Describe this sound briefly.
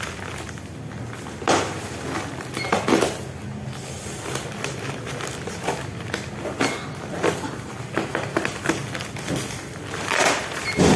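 Plastic packaging crinkling and rustling as a taped parcel is handled and turned over.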